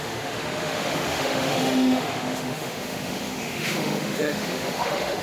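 Steady street traffic noise that swells about halfway through, as a vehicle goes by, then eases, with faint voices in the background.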